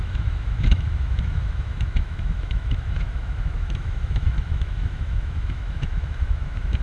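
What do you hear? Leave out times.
Wind rushing and buffeting over the microphone in a BMW Z4 2.5i roadster driven at speed with the top down, with the car's engine and road noise running underneath.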